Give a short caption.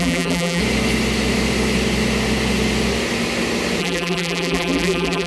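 Engines of a Case backhoe loader and a heavily loaded truck running steadily under load as the backhoe's bucket pushes the truck through deep mud.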